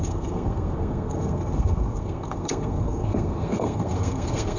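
Small hand-handling noises from work on a car engine: a sharp click about two and a half seconds in, a few lighter taps after it, and a papery rustle near the end as a paper tissue is pressed against the engine to soak up oil.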